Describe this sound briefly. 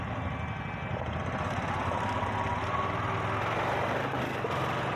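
ATV (quad bike) engines running steadily while riding along a dirt trail, a continuous low engine hum with tyre and road noise.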